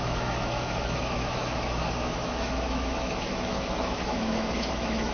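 Goldfish aquarium's running water, a steady bubbling and trickling over a low, steady hum from the tank's equipment.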